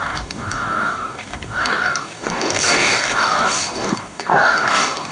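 Fishing reel being cranked in short repeated strokes with light clicking, under load from a hooked carp making runs.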